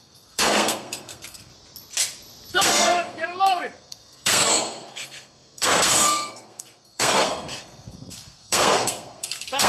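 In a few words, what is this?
pistol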